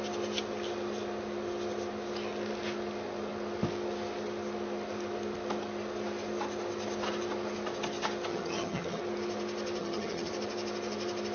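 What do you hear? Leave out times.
Steady machine hum holding a few constant tones, with a few faint clicks and scratches from fingers picking loose paint off a rifle stock.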